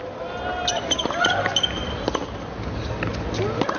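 Tennis rally on a hard court: several sharp racket-on-ball hits and ball bounces spread through the few seconds, with short high squeaks of shoes on the court between them.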